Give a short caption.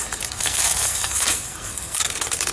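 Plastic bag being handled: irregular crinkling and rustling.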